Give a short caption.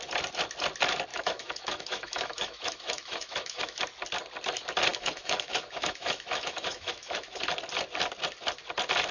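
Toy fighting robots' small geared motors and plastic arms and bodies clattering in a fast, continuous rattle as they punch, with a few brief pauses.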